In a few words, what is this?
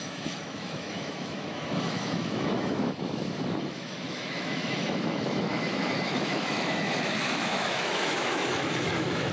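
jet airliner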